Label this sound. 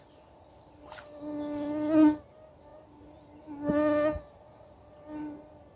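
insect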